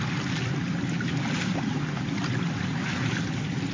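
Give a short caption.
Wind on the microphone: a steady low rumble, with faint rustling of grass and brush on top.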